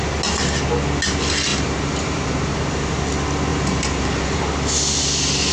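Metal ladle stirring broth in a wok, knocking and scraping against the pan a few times in the first two seconds. About five seconds in, a steady hiss begins over a low background hum.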